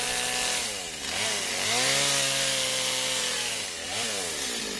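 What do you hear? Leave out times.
Two-stroke chainsaw carving into a log.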